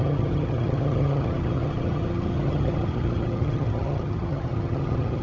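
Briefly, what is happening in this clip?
Honda X-ADV 750's parallel-twin engine with a stock muffler and an Akrapovic header, heard onboard while riding: a steady cruising drone with wind rush.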